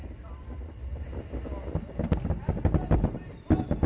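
Fireworks going off: a quick run of bangs and crackles from about two seconds in, the loudest near the end, over a steady low rumble.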